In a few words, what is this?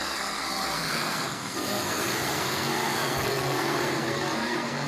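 race car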